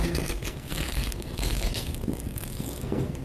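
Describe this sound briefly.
Blue painter's tape being peeled off a countertop edge and crumpled, an irregular crackling and tearing with many small clicks.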